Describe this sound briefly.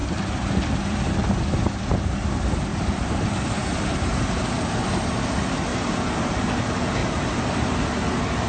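Claas Lexion 660 combine harvester at work cutting barley.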